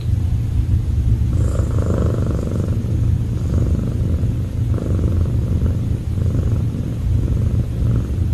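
Domestic cat purring faintly and steadily, the purr swelling about once a second with its breathing.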